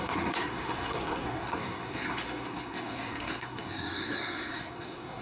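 Two sharp clicks near the start, then scattered small ticks and a scratchy hiss of a felt-tip marker rubbing on paper as it colours in.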